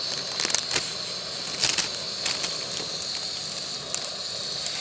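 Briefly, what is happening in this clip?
Portable gas cartridge burner hissing steadily under a stainless camp pot of boiling water.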